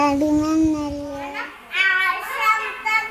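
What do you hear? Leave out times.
A young child singing, holding a long steady note.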